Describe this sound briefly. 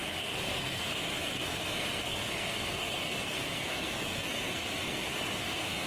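Boeing 737-800's CFM56-7B jet engines running steadily at idle: an even rush with a constant high whine.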